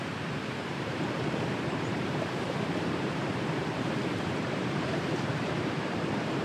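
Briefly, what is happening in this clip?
Athabasca Falls roaring as the whole river is forced through a narrow rock gorge.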